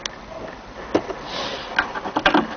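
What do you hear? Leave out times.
A wooden gramophone cabinet being handled, with irregular clusters of knocks, clicks and rattles from its wood and metal fittings.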